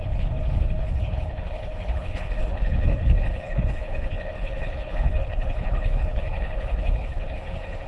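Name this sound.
tongue jack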